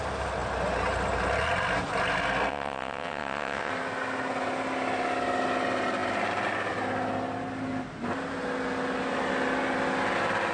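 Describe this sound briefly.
Heavy multi-axle trial truck's diesel engine working under load on a steep muddy climb, revs rising and falling.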